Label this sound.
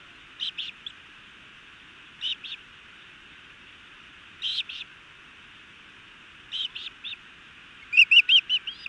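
osprey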